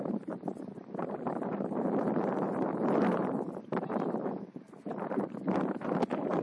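Wind buffeting an outdoor camera microphone: loud rumbling noise that swells and dips in uneven gusts, with a few faint clicks.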